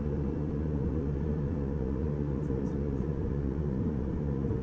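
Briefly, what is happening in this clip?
Steady low rumble of an airliner cabin in flight: engine and airflow noise heard from inside the passenger cabin.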